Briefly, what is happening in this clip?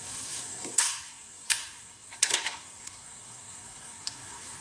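Torque wrench tightening the cylinder head bolts of a Cummins 8.3L diesel, working through them to the first 55 step: a string of short sharp clicks at uneven intervals as the wrench ratchets and the socket is moved from bolt to bolt.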